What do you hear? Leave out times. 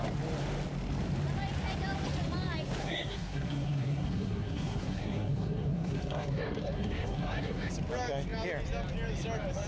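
Fishing boat's engine running with a steady low hum while water rushes along the hull as the boat moves through open sea.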